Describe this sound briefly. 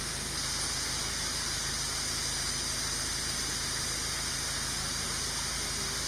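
Steady high-pitched drone of a forest insect chorus, made of several layered shrill bands.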